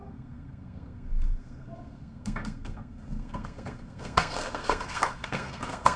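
Hands handling trading cards and their packaging: a soft thump about a second in, then a run of small clicks and rustles that grows busier toward the end.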